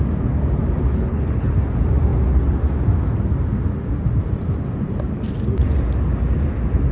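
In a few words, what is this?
traffic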